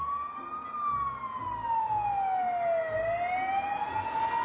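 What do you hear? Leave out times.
Ambulance siren wailing: a slow rise in pitch, a long fall.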